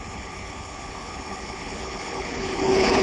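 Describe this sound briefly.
PKP EP07 electric locomotive hauling a passenger train passes at speed.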